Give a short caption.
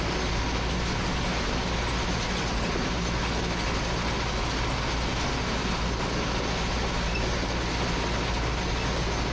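Tractor engine running steadily while pushing a front-mounted snow plough blade through snow.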